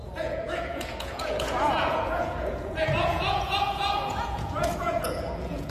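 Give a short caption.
A basketball bouncing on a gym's hardwood floor during play, under indistinct voices and calls from spectators and players in the hall.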